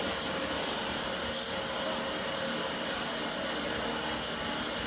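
Drill bit of a CNC drilling spindle boring into a metal plate, giving a steady high-pitched squeal that wavers slightly, over the running noise of the machine.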